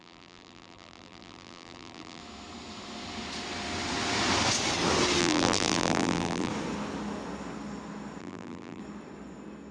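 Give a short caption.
SNCF X72500 diesel multiple unit passing at speed.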